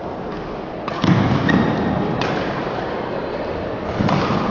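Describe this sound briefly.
Badminton doubles rally in an echoing hall.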